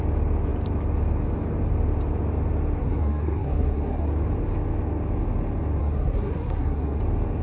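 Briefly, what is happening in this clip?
Steady low drone of a running engine, unchanging throughout.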